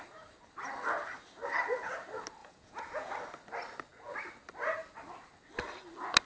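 Dogs barking again and again in short bursts, with a few sharp clicks, the loudest one near the end.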